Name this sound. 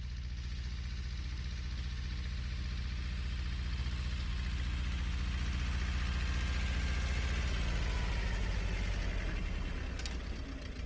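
tractor engine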